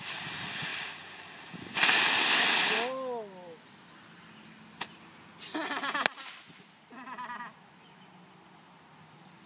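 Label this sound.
firework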